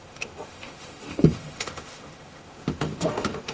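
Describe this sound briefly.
Nissan AD fuel pump module being worked up and out of the petrol tank: scattered plastic clicks and knocks, with petrol dripping and trickling back into the tank.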